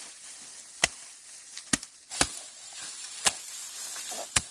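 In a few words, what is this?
sickle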